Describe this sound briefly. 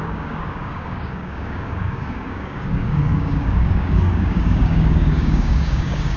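Road traffic on a town high street: cars running and passing, a steady street noise.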